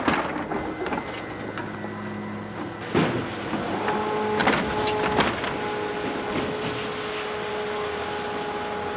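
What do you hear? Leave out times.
Refuse truck's bin lifter working: motorised whirring as wheelie bins are lifted and tipped.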